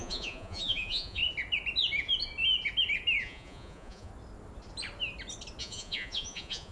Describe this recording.
birds in the garden, wind in the trees, sound of the city, a car passes in the street